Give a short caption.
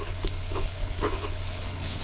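Monteverde Monza fountain pen's steel medium nib scratching across notebook paper in short, irregular strokes as a word is written. The nib is still noticeably scratchy, though it is not tearing the page.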